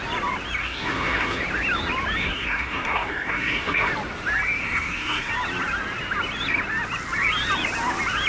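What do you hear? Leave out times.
A crowded imperial cormorant nesting colony: many birds calling at once, an unbroken chorus of short, overlapping calls as they squabble over nests.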